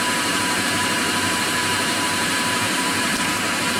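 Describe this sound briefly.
Steady whir of a Tormach 15L Slant Pro CNC lathe running without cutting.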